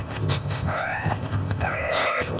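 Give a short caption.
Boxer dog in labour whining.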